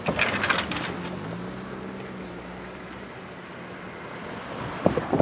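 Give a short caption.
Electric commuter train rolling slowly past.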